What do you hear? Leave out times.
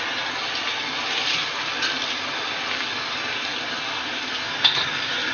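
An egg frying in hot oil in a steel wok.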